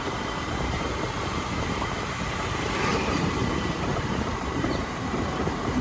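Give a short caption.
Steady low rumble of engine and wind noise from riding in a moving vehicle, with a faint steady high whine.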